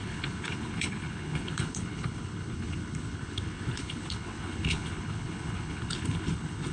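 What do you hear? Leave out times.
Small irregular clicks, taps and rattles of plastic and metal parts of a GHD Platinum hair straightener arm being handled and pushed together by fingers.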